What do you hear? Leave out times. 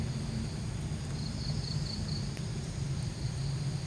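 Forest ambience.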